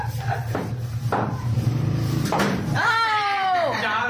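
Three short sharp knocks, about a second apart, over a steady low hum; in the last second a drawn-out voice slides down in pitch.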